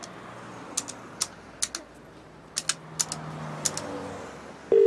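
Scattered sharp clicks, then near the end one short burst of the British telephone ringing tone, heard down the line while the call waits to be answered.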